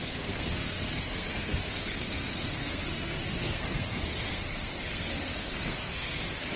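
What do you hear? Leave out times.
Athirappalli waterfall pouring into its plunge pool: a steady rush of falling water.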